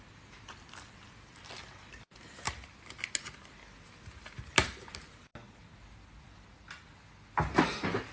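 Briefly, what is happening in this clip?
A plastic drink lid being pushed down onto a paper soft-drink cup: a series of sharp plastic clicks and taps.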